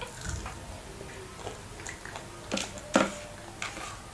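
Mouth sounds of a child chewing appe, soft fried dumplings: scattered wet smacks and clicks, the loudest pair about three seconds in.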